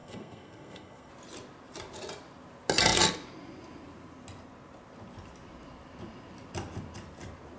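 Small metal tools and parts being picked up and handled on a table: scattered light clicks and clinks, with one loud scrape lasting about half a second a little over two and a half seconds in and a short cluster of clicks near the end.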